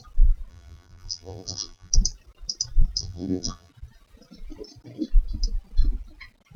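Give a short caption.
Computer mouse clicks, short and irregular, often two or three in quick succession, as edges and faces are picked in 3D modelling software.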